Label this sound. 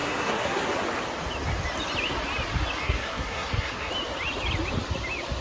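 river stream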